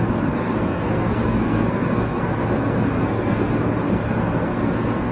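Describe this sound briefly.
Inside an R160 subway car while the train runs: a steady rumble of wheels on rail under a constant low hum.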